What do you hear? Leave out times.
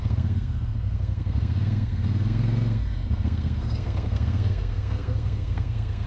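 Polaris ATV engine running while being ridden off-road, its revs rising and falling, with a few knocks.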